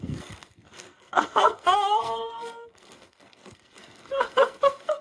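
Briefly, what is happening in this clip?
Bubble wrap and packaging crinkling as items are pulled out of a cardboard box, with three drawn-out wordless vocal sounds that glide in pitch.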